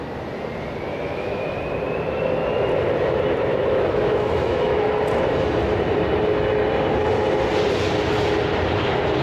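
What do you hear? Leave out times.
Bombardier CRJ900's two rear-mounted GE CF34 turbofan engines spooling up to takeoff power.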